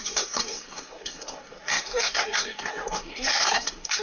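Light handling noise: a string of small clicks and rustles, with a longer breathy rustle about three and a half seconds in.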